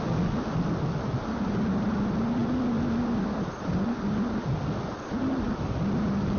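Electric motor and propeller of an AXN foam FPV model plane in flight, heard from its onboard camera: a tone that rises and falls with the throttle, with dips around the middle, under heavy wind rush on the microphone.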